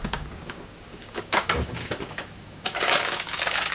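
Rummaging inside a refrigerator: small items knock and clink against the shelves, then a plastic produce bag crinkles for about a second near the end as it is pulled out.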